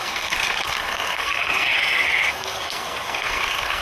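Frogs trilling: a high, rapidly pulsing call in two long bouts, the second starting near the end, with a few soft clicks in between.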